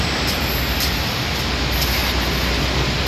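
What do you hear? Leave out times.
Steady outdoor background of distant city traffic: a low, uneven rumble with a hiss above it, partly wind buffeting the microphone.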